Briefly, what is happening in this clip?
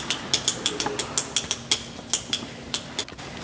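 Typing on a MacBook laptop keyboard.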